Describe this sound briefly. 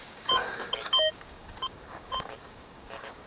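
Fortuna Pro2 metal detector giving short, identical mid-pitched beeps as its coil is swept over a shallow buried target: a few scattered beeps early.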